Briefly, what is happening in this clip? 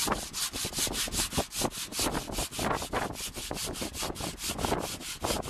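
Hand saw cutting through a weathered stone finial in rapid, steady back-and-forth strokes, rasping on the stone.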